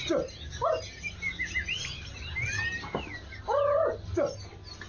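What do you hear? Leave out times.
Many caged birds chirping together in short high notes, with a few louder, lower calls.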